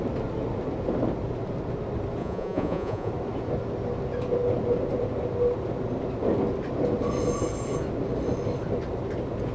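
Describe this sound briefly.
Nankai 30000 series electric train running on curving mountain track, heard from inside the driver's cab: a steady rumble of wheels on rail with a running hum, and short high wheel squeals several times on the curves.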